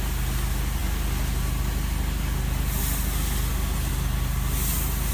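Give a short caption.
An engine-driven spray rig running steadily, with a low engine drone under the hiss of a wand spraying a foaming bleach-and-soap mix onto concrete.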